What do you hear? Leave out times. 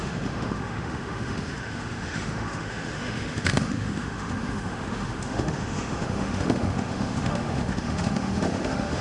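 Xootr kick scooter rolling over park pavement on its small wheels: a steady low rumble with a few sharp clicks.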